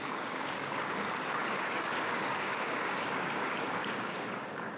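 Audience applauding, swelling over the first two seconds and then dying away. A short sharp click comes near the end.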